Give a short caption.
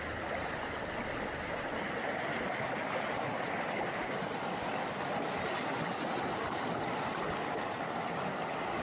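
Flowing river water, a steady rushing hiss.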